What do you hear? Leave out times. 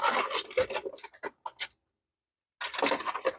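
Cardboard blind box being torn open by hand and its clear plastic clamshell handled: tearing, scraping and crinkling in four spells with short pauses between them.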